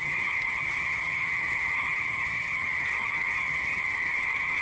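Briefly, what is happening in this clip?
A dense chorus of many frogs croaking at once, an unbroken, finely pulsing din that holds steady throughout.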